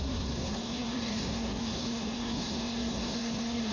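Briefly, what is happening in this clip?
Pressure washer running without a break, its motor and pump holding one steady hum, with the hiss of the high-pressure water jet striking concrete.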